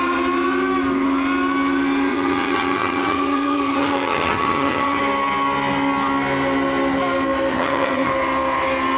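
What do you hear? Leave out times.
Mini Late Model dirt race car engine running hard at speed on the track.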